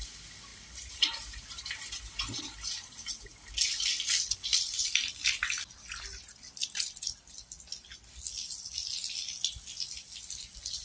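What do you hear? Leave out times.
Water splashing and dripping as rags are worked by hand in a plastic bucket, in short irregular splashes.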